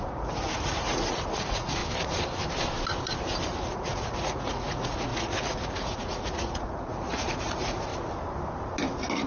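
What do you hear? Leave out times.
Hand-cleaning the metal water pump base plate on a Johnson 9.5 HP outboard's lower unit: irregular rubbing and scraping with scattered clicks.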